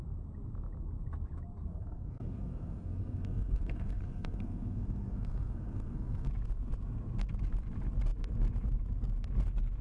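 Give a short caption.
Steady low rumble of a vehicle driving, with many small clicks and knocks.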